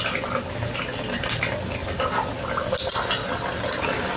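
Hot oil faintly sizzling, with scattered small pops and crackles, as aloo bhakarwadi slices are dropped in one by one to deep-fry; a sharper pop comes about three seconds in.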